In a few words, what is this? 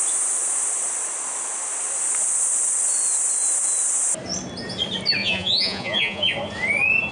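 nature ambience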